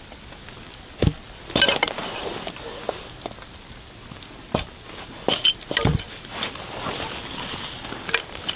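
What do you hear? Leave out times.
Hatchet chopping wood, splitting a short round into kindling on a log.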